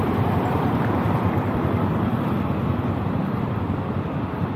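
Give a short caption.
Steady road traffic.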